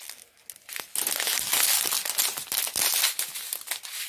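Small clear plastic zip-lock bags of diamond-painting drills crinkling as they are handled, starting about a second in after a brief near-quiet moment.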